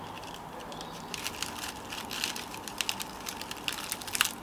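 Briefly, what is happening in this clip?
Dry palm leaflets rustling and crackling as they are bent and woven by hand.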